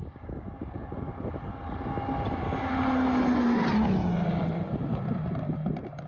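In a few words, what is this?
rally car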